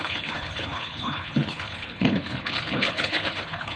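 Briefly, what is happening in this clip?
Kitchen handling sounds while tilapia is dredged in breading mix: scattered clicks and knocks over a steady hiss.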